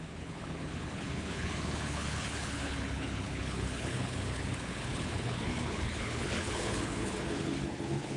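Cars driving slowly past in city traffic: steady engine running and road noise, swelling a little as a car passes close by.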